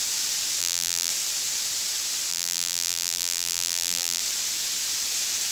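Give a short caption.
Marinated chicken pieces sizzling in hot oil and their own juices in a non-stick frying pan.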